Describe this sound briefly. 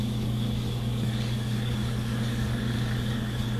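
Steady low electrical hum with a faint high whine above it.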